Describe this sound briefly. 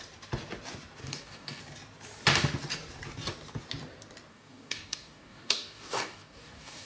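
Plastic retaining clips of a Dell Inspiron 15 5000 series laptop's bottom cover snapping loose one by one as a guitar pick is run along the case seam: irregular sharp clicks and snaps with light plastic scraping between them.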